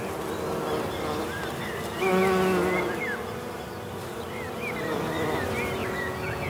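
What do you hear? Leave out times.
Bees buzzing close by.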